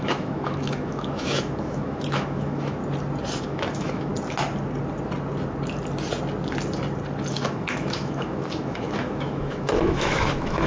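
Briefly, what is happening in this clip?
Close-miked eating of jjajangmyeon noodles: wet chewing, smacking and small clicks of chopsticks against a plastic container.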